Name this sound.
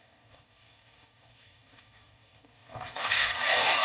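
water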